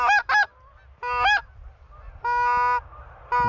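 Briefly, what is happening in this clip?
Hunters' goose calls blown in quick series of loud honks and clucks, mostly two or three notes at a time.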